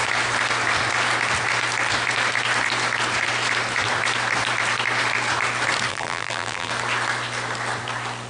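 An audience applauding, many hands clapping at once; the clapping thins out and stops near the end.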